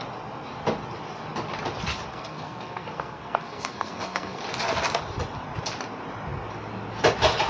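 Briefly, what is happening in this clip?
Plastic doll packaging being handled and cut with scissors: scattered clicks and crinkles.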